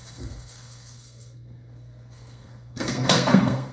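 Sugar sliding off a paper plate into a plastic mixing bowl, a faint hiss that fades out. About three seconds in comes a short, louder knock and scrape of a container being picked up from the counter.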